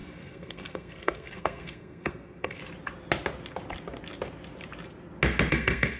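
Metal kitchen utensil knocking and clinking against a dish: scattered light clicks at first, then, about five seconds in, a louder, fast, even run of strokes.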